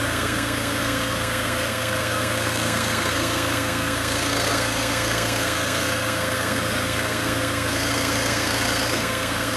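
Wood lathe running steadily with a constant motor hum, while a lathe knife takes light shaving cuts on the spinning wooden spindle, adding a hiss that shifts every second or two as the blade moves along the work.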